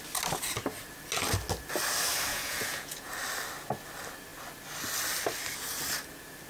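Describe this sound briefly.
Instant cup udon being prepared.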